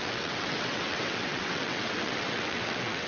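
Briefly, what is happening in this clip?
Steady rushing of water, an even, unbroken roar of spray and flow with no pauses.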